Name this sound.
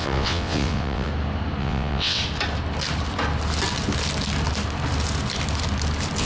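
packaging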